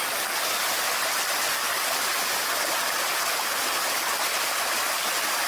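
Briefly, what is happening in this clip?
Shallow mountain stream rushing steadily over rocks, an even wash of running water.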